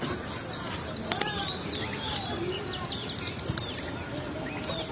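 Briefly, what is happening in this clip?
Birds chirping with many short, arched chirps overlapping throughout. A faint steady high-pitched tone and scattered light clicks run underneath.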